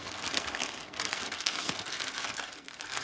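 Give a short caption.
Parchment paper crinkling and rustling as hands fold it over a fish and sliced vegetables to wrap them, with a couple of brief pauses.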